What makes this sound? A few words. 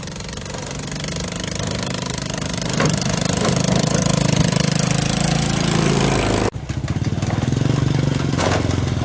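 motorcycle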